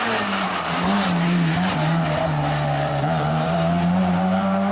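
Rally car engine running hard under load, its revs wavering and dipping through the first half, then climbing steadily through the second half.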